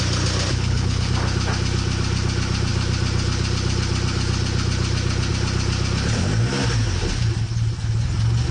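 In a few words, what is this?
car exhaust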